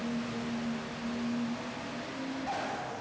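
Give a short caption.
Pro stock pulling tractor's turbocharged diesel engine at full power dragging a weight-transfer sled, a high whine climbing steadily in pitch over the run.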